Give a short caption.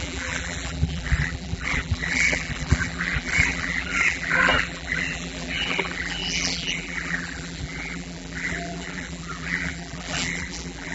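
Birds calling in short, repeated notes.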